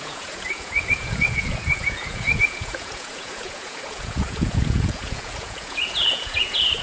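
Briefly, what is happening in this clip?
Small mountain stream trickling and splashing over stones, with a songbird singing several short phrases of quick descending notes and a few softer trills in between. A few low thuds come up briefly.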